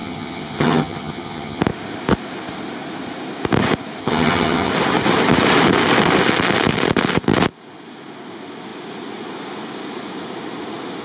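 Wind buffeting the camera microphone: several short gusts, then a louder sustained blast for about three seconds that cuts off suddenly, leaving a steady low rush.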